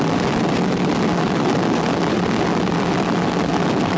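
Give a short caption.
Aerial fireworks barrage at its densest. Shells and comets fire so rapidly that their bursts merge into one loud, steady, unbroken rumble with no single bang standing out.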